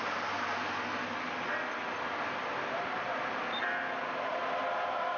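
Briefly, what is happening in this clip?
A car in motion, heard from inside the cabin: steady engine and road noise at cruising speed.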